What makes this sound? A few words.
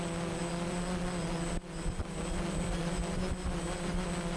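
drone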